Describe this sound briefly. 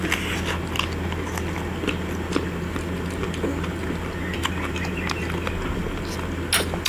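Biting and chewing of chocolate-coated ice cream bars with almond pieces: sharp, irregular crunches of the chocolate shell.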